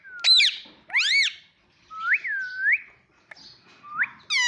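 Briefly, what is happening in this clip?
Indian ringneck parakeet calling close to the microphone: a run of short, loud whistled and squawky calls that glide up and down in pitch.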